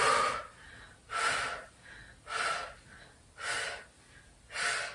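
A woman's short, rhythmic exhalations, five of them about one every second and a quarter, the hard breathing of a Pilates single-leg stretch as she switches legs.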